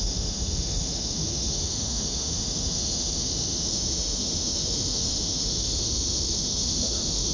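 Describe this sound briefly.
Insect chorus: a steady, unbroken high-pitched hiss of many insects calling at once.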